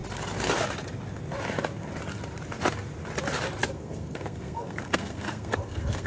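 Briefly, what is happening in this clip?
Aluminium foil and a clear plastic bag crinkling and tearing in irregular bursts as a foil packet is unwrapped by hand.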